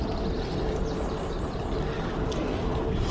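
Wind rushing over the microphone, with tyre and road noise from a bicycle ride, and a brief louder rush about two and a half seconds in.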